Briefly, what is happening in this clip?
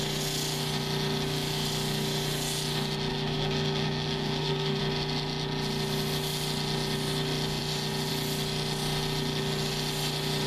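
Flat lap lapidary machine running with a steady motor hum while a labradorite cabochon is held against its spinning 1000-grit soft sanding disc, giving a continuous grinding hiss.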